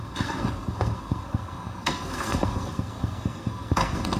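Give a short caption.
A utensil scraping and clicking against a stainless steel pan as a pasta mixture is stirred and tossed: irregular soft clicks.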